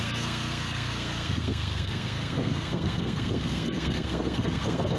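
Motorcycle engine running steadily at low road speed, a low hum, with wind and road noise over it.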